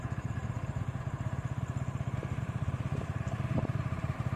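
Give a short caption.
Hero Splendor Plus motorcycle's single-cylinder four-stroke engine running as the bike is ridden, with wind noise on the microphone.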